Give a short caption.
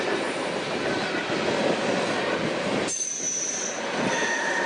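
Freight cars of a long train rolling past close by: a steady rumble and wheel clatter on the rails.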